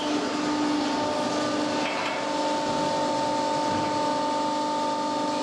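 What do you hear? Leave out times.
Factory machinery running with a steady hum over a noisy rush. A few sharp metal clinks and knocks come as a steel coupler sleeve is set into and taken out of a steel jig.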